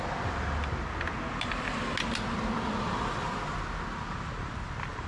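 A few sharp plastic clicks, about one and a half to two and a half seconds in, as small cover caps are pressed into the screw holes beside a tail light, over a steady low rumble.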